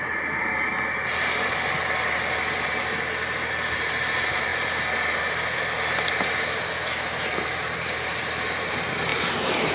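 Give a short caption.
Landini farm tractor running steadily under load as it pulls a disc harrow through ploughed soil.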